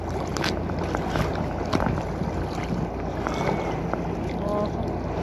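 Choppy lake water lapping and splashing against a sea kayak's hull, with a steady low wind rumble on the microphone. There is a sharp knock about two seconds in.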